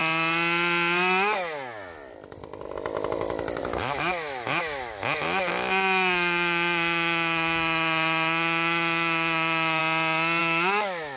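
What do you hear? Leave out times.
Stihl MS 194 T top-handle two-stroke chainsaw, converted to a 1/4-inch pitch chain and sprocket, with light intake and exhaust work, cutting maple at full throttle.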